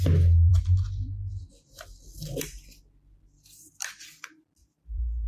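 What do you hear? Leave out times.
Small cut paper squares being handled and shuffled by hand on a wooden table: crinkling rustles in several short bursts.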